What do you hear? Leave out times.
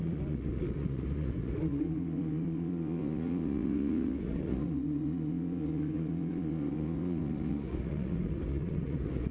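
Opel Kadett GT/E's four-cylinder engine heard from inside the cabin, pulling hard along a rally stage: the revs climb steadily and drop sharply again and again as the driver accelerates, shifts and lifts between corners.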